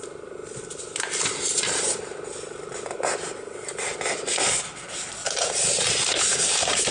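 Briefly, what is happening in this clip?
Sheets of paper and card being handled and folded: scattered light taps and short rustles.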